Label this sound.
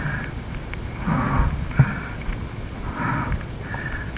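breathing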